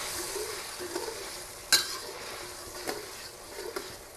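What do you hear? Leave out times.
Metal spatula scraping and knocking irregularly against a metal wok as eggplant pieces are stirred, over a steady faint sizzle of the food cooking in the wok.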